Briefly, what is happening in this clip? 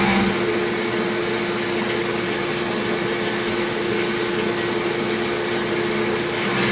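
CNC milling machine roughing an aluminium block with a long end mill under flood coolant: a steady spindle hum under cutting noise and coolant spray.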